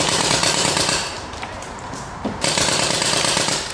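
Paintball markers firing fast strings of shots: one string stops a little over a second in, and another starts past halfway and runs for about a second more.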